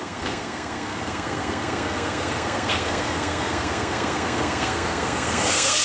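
JR Shikoku 2700 series diesel railcar idling at the platform: a steady engine hum that slowly grows louder, with a few faint clicks. A high hiss comes in about five and a half seconds in.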